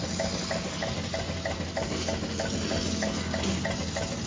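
Water jet from a hose hissing as it sprays onto a muddy tyre and the ground, over an engine running with a steady beat of about three knocks a second.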